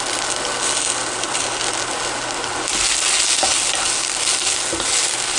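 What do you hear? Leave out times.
Green onion, shiitake mushroom and fish cake strips sizzling in a nonstick frying pan while a wooden spatula stirs them, with a few taps of the spatula against the pan.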